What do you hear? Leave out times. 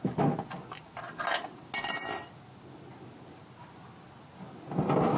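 Hand tools clicking and knocking against the oil drain plug of a 2000 Chevrolet Silverado 4.8 as it is being worked loose.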